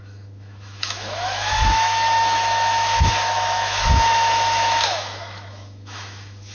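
Hand-held hair dryer switched on with a click about half a second in. Its motor whine rises quickly to a steady high hum over rushing air. It is switched off with a click about four seconds later and winds down, with a few low thumps while it blows.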